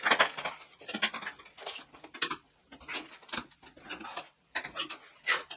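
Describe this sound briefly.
Irregular clicks, knocks and rustling from hands and tools working the terminal screws and pulling heavy battery cables out of solar inverters.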